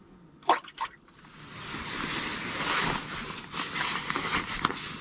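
Close rustling and handling noise, like a padded jacket and the camera being moved against each other, building up from about a second in, after two brief sounds just under half a second in.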